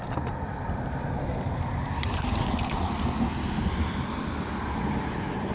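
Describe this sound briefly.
Wind buffeting a chest-mounted GoPro's microphone.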